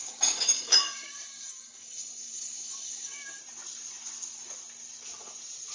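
Tap water running into a kitchen sink as dishes are washed by hand, with two loud clinks of dishware about half a second and a second in.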